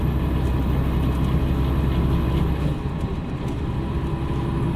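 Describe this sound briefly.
Cummins ISM inline-six diesel engine of a 2011 Motor Coach Industries D4505 coach running, its pitch and loudness shifting several times with load. A few brief sharp noises cut through it.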